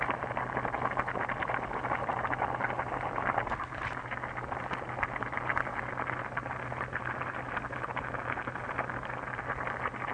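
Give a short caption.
Stew simmering in a covered earthenware clay pot over a wood fire: a steady, dense crackle of bubbling and burning wood, with a low steady hum underneath.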